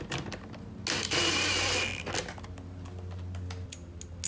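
Light clicks of bolts and tools being handled. About a second in, a cordless power driver runs for a little over a second, spinning a small bolt in. A second, brief burst comes near the end.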